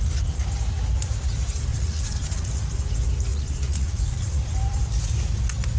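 Hands rustling through bok choy plants, with a few sharp snaps as leaves are picked off, over a steady low rumble.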